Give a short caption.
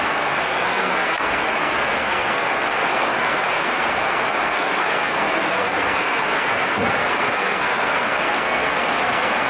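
Heavy rain falling outside, a steady hiss heard from inside the building.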